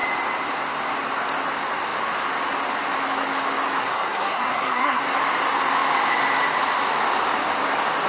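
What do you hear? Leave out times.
Irish Rail 29000-class diesel multiple unit running past along the platform: a steady rumble of engines and wheels.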